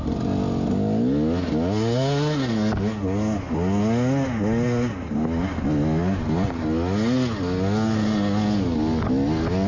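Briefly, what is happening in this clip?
KTM 250 EXC two-stroke dirt bike engine, revved up and down over and over as the rider works the throttle along a muddy trail.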